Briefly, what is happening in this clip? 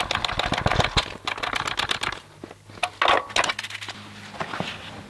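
Steel clinking and clanking.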